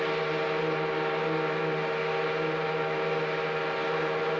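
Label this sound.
ship horn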